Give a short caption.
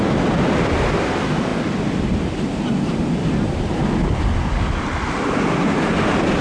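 Atlantic surf breaking and washing up the beach.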